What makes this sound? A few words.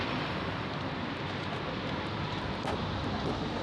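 street traffic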